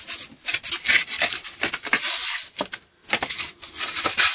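A sheet of paper being folded and creased by hand along scored lines: irregular small crackles and rustles, with a longer sliding rustle about two seconds in.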